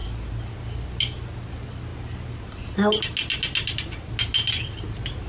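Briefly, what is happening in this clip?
Plastic spoon clicking and scraping against a glass baby-food jar while scooping. A few scattered clicks come first.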